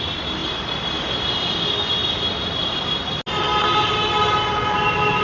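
Metro train passing on the elevated line: a steady whine of several high tones over rumbling street noise. The sound briefly drops out about three seconds in, and after that the tones are louder and more numerous.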